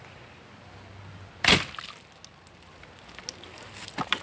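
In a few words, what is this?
bow shot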